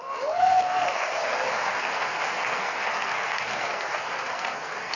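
Large audience applauding, building over the first second and then holding steady. One voice whoops near the start.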